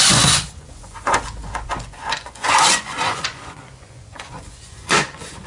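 Plastic sprinkler controller being taken down from a wooden wall: a loud scrape at the start, then plastic rubbing and scraping on the wood, and a sharp click about five seconds in.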